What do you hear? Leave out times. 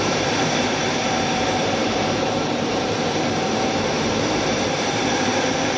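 Cockpit noise of an A-10 in flight, heard inside the canopy: a steady, loud rush of airflow and the running of its twin General Electric TF34 turbofan engines, with a few steady whining tones through it.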